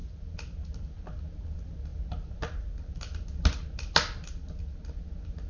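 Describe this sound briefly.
Wood fire crackling in a home fireplace.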